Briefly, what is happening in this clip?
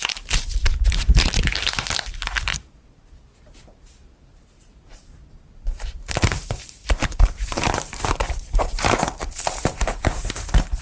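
Dried plaster-clay coating cracking and crunching as hands squeeze and break it over soft clay, a dense run of small crackles.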